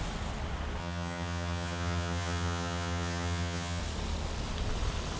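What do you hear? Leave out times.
City street ambience: a steady wash of traffic noise with a deep rumble underneath and no single distinct event.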